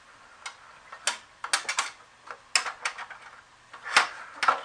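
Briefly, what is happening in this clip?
Irregular light clicks and rustles of a flat ribbon cable being handled and pressed into place against a computer motherboard's chips and components.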